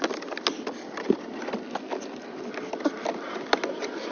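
Plastic dash trim panel being handled and pried loose, with irregular small clicks and creaks from its plastic clips.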